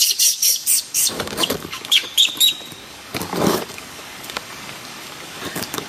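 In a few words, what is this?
baby monkey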